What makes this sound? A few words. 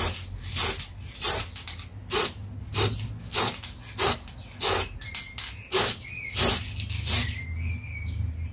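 spray can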